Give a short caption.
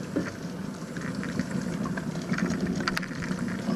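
A large lidded stockpot boiling on an electric hob, a steady bubbling that swells and fades.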